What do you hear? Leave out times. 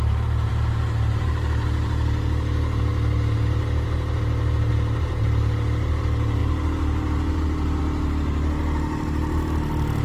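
2008 Yamaha Nytro M-TX snowmobile's fuel-injected 1049 cc Genesis four-stroke triple idling steadily.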